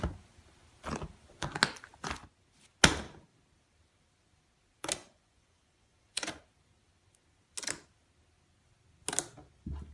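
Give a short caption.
Thick fluffy slime being squeezed and poked with fingers, trapped air popping out in sharp crackly clicks.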